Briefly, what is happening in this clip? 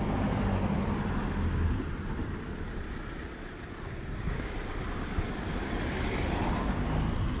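Road traffic.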